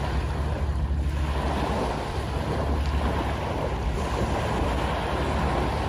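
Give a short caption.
Small waves breaking and washing up a pebbly sand beach, swelling and ebbing in slow surges, over a steady low drone from a boat engine out of sight.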